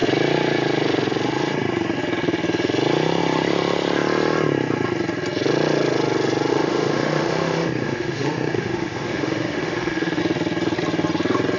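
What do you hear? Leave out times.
Apollo 125cc pit bike's single-cylinder four-stroke engine running under load while being ridden, the revs climbing and dropping back again and again as the throttle is opened and closed.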